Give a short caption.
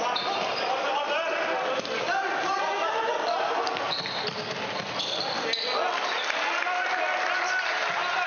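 Live basketball game in a large gym: a basketball bouncing repeatedly on the hardwood court as it is dribbled, with players and spectators calling out throughout.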